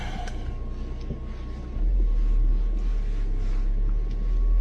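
Low rumble heard from inside a car's cabin, becoming much louder about two seconds in, with a faint steady high tone over it.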